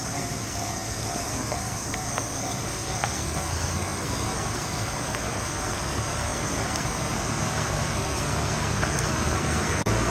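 Insects chirring steadily in the grass, with a faint, evenly pulsing tone beneath them. After a brief dropout about nine and a half seconds in, a low rumble grows a little louder.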